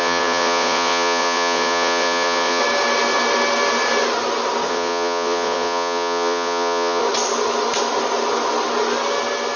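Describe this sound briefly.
TIG welding arc on stainless steel: a sharp crack as it starts.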